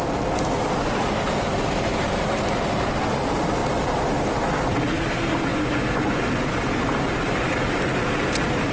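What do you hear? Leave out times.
Steady road and engine noise inside a car's cabin while driving at highway speed.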